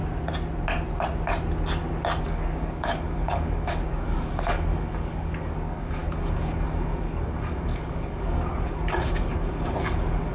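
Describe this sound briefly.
Close-up eating sounds: soft wet chewing of noodles.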